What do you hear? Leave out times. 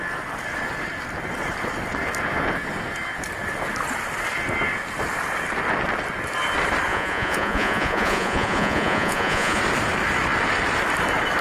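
Strong wind buffeting the camera microphone in a dense, steady rumble, with choppy water slapping against a plastic fishing kayak.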